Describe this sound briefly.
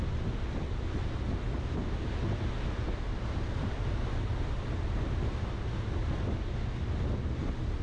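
Steady wind buffeting the microphone on the open deck of a ferry under way, over a constant rush of sea water along the hull.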